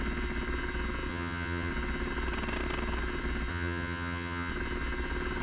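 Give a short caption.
Miniscribe 3425 MFM hard drive running: a loud, steady whine from the spindle motor, with the stepper motor rapidly stepping the heads back and forth across the tracks during a surface scan that is turning up bad sectors.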